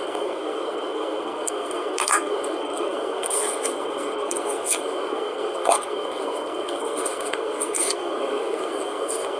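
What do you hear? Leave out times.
Playing cards handled in the hands: about a dozen short, crisp slides and flicks at irregular intervals as cards are moved around within a hand.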